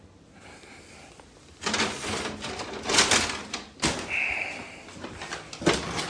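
Brown paper takeaway bag rustling and crinkling in irregular bursts as a hand opens it and reaches inside, starting about one and a half seconds in.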